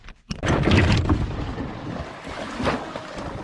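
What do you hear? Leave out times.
Canoe being paddled: water splashing and rushing along the hull.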